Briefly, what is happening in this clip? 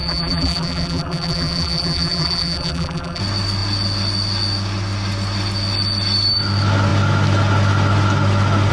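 Metal lathe running with a steady hum while a tool cuts the spinning metal cylinder stock.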